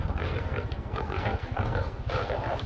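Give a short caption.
Feral pig squealing and grunting in repeated short bursts while held by catch dogs, over a quad bike engine running.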